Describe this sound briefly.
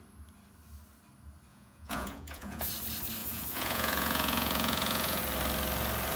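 Dürkopp Adler 911 CNC-controlled lockstitch large-area sewing unit: a few sharp knocks as the clamping template is set in place.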